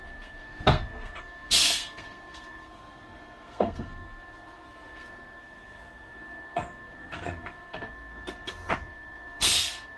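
Steel workpieces handled by hand in a milling-machine vise: scattered metallic knocks and clicks. Two short hissing bursts, about one and a half seconds in and near the end, are the loudest sounds.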